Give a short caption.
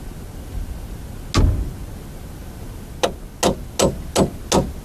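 Hammering on wood: a single knock.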